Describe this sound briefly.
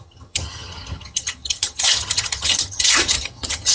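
Foil trading-card pack being torn open.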